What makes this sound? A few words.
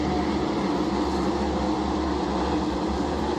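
race cars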